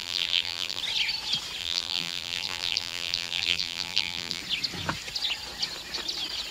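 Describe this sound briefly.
Savanna ambience: a dense chorus of high bird chirps throughout.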